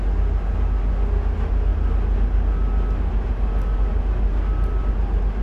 Vaise, Lyon 9e arrondissement .Un passage près d'une gare, une énorme ventilation, des bus...